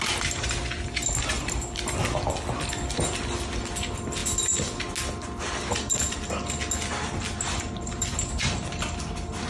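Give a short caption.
A dog's claws clicking and tapping faintly and irregularly on a hardwood floor as it moves about searching, over a faint steady hum.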